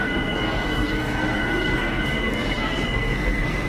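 New York City subway train running through a station: a steady low rumble under a held, high squeal of several tones, the highest of which stops near the end.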